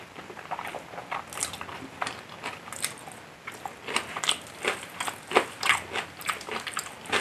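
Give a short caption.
Close-miked chewing and lip smacking of a person eating biryani and egg curry by hand: a steady run of small, sharp mouth clicks and wet smacks.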